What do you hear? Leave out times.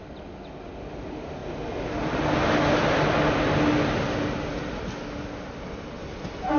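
Train rumble swelling and fading.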